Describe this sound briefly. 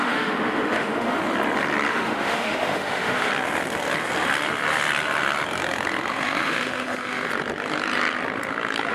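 Racing quad (ATV) engines revving hard as the quads lap the motocross track, a continuous engine noise.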